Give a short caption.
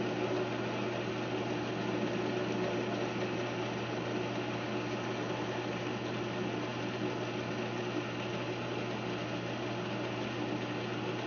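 South Bend 13-inch metal lathe running steadily under power, with an even mechanical hum while a shallow oil relief is turned into the handwheel shaft.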